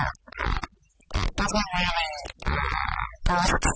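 Speech only: a woman talking in short phrases with brief pauses between them.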